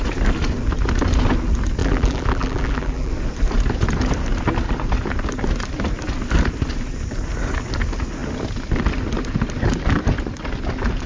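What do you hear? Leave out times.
Mountain bike descending a dirt trail: tyres crunching over dirt and stones and the bike rattling with constant small knocks, with a heavy wind rumble on the microphone.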